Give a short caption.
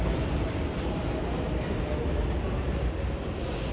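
R188 subway train on the 7 line running through the station: a steady, loud rumble of wheels and motors, with faint steady whines.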